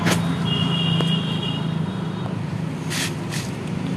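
Hands handling an e-rickshaw's front-wheel speedometer cable, giving a few short clicks and knocks, mostly near the start and again about three seconds in, over a steady low hum.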